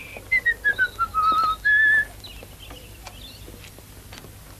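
A person whistling a short tune: a held note or two, then a quick run of notes stepping downward, ending on one more held note, after which the whistling stops.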